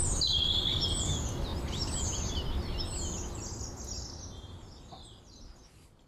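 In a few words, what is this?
birds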